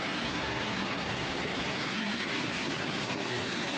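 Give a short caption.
Heavy rain falling steadily on a city street.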